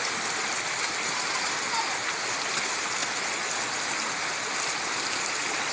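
Shallow mountain river rushing over stones: a steady, even noise of flowing water.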